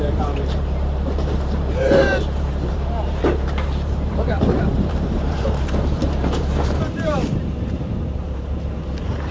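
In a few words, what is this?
voices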